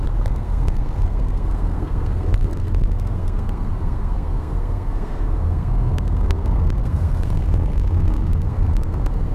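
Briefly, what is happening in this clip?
Car cabin noise while driving: a loud, steady, deep rumble of the engine and tyres on the road.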